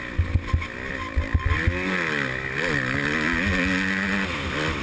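Motocross bike engine heard from a helmet camera, revving up and down as the rider works the throttle, its pitch rising and falling several times. A few short low thumps come in the first two seconds.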